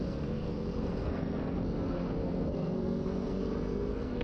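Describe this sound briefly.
Motorcycle engines running on the move, their pitch rising and falling as the throttle opens and closes.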